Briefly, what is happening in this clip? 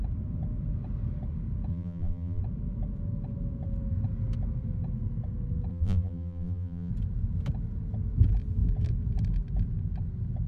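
Car engine and road rumble heard from inside the cabin while driving.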